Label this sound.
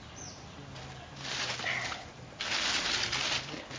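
cooking fire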